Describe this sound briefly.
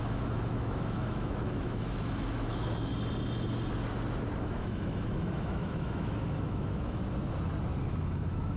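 Harley-Davidson Street 750's liquid-cooled V-twin engine running steadily at low speed in slow traffic, a low engine note under wind noise on the microphone.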